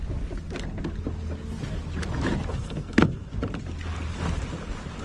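Charter boat's engine idling with a steady low rumble, with scattered clicks and knocks over it, the loudest a sharp knock about three seconds in.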